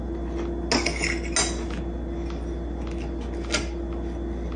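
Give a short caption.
Metal fork and knife clinking and scraping on a ceramic plate while cutting a Pop-Tart, in short bursts.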